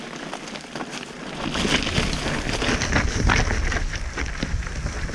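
Mountain bike riding over a rough, stony trail: tyres crunching over loose rock and the bike rattling and knocking, with wind rumbling on the microphone. It picks up and grows much louder about one and a half seconds in.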